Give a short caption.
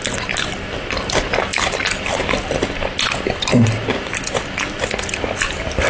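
Close-miked eating: chewing and wet mouth sounds on spaghetti and fried plantains.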